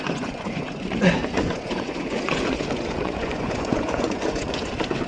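Mountain bike rolling over a loose, rocky trail: tyres crunching on stones and the frame and parts rattling in a dense, irregular run of small knocks.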